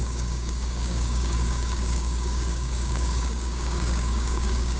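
Onion and mushrooms sweating in olive oil in a stainless soup pot: a faint, steady sizzle.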